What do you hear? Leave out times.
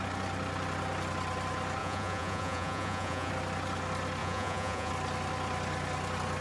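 Farmtrac 60 Super Max tractor's diesel engine running steadily under load, pulling a laser land leveller whose bucket is starting to fill with soil.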